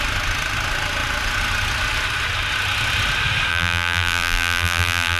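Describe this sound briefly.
Go-kart engine running hard under racing throttle, heard from on board.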